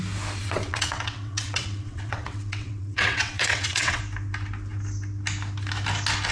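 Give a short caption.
Irregular clicks and knocks of plastic and metal as the side cover of a small Stihl chainsaw is handled and fitted back onto the saw, coming in clusters. A steady low hum runs underneath.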